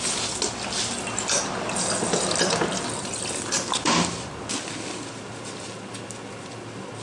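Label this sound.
handling noise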